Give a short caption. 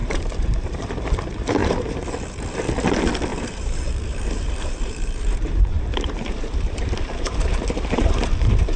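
Cube Cross Race Pro gravel bike ridden over a dirt and leaf-litter forest trail: a steady low rumble of tyres on rough ground, with frequent rattles and knocks as the bike bounces over bumps.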